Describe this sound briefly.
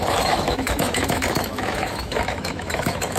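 Metal crown caps being popped off glass Mountain Dew bottles one after another with a hand-held bottle opener: a rapid, uneven run of sharp clicks and glass clinks.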